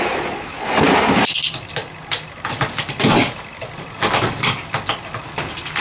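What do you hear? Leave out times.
Cardboard boxes and paper packaging being handled: scattered knocks and scrapes of cardboard.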